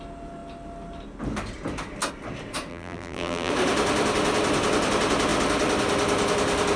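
Ricoma six-head embroidery machine starting up: a few clicks and knocks, then about three seconds in it comes up to speed into a loud, steady, rapid stitching clatter that holds to the end.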